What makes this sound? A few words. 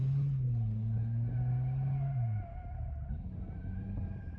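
truck engine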